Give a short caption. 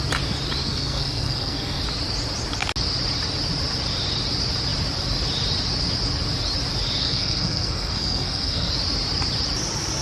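Steady, high-pitched insect chorus that swells in a regular pulse.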